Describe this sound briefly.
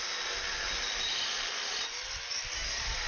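Angle grinder with a thin cut-off wheel cutting steel, its motor pitch dipping and recovering as the wheel bites into the metal.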